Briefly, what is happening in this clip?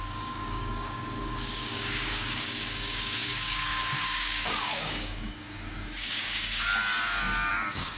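CNC milling machine running a keyway-milling cycle under flood coolant: a steady machine hum with a constant high tone.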